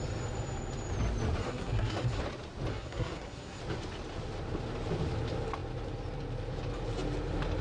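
Bus engine and road noise heard from inside the cabin while driving: a steady low rumble with a few short knocks and rattles.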